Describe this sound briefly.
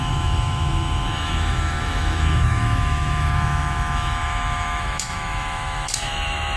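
Kemei cordless hair clipper running with a steady buzz.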